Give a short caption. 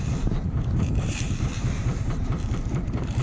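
A fishing boat's engine running steadily.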